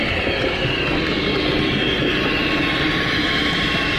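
Model electric train running along the layout track, a steady running hum with wheel-on-rail noise that grows slightly louder as it approaches.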